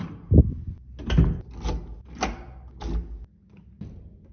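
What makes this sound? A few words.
knocks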